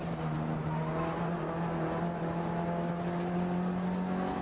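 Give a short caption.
Vauxhall Nova GTE race car's engine heard from inside the cabin, pulling hard on track. The note holds level for long stretches, dropping lower several times and climbing back as the driver works through the lap.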